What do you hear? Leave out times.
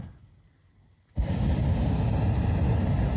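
Hot-air balloon propane burner firing in blasts to heat the air in the envelope during inflation.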